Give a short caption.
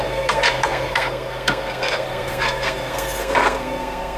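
Scattered clicks and knocks of a resin 3D printer's plastic resin vat and parts being handled as the vat is unfastened, lifted out and set down, over a steady hum.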